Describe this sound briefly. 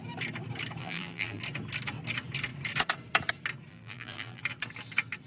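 Socket ratchet wrench clicking in quick, irregular runs as a bolt is turned.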